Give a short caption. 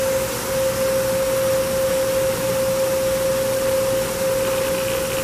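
A steady pure tone held at one pitch throughout, like a sounding tuning fork, over a faint low hum.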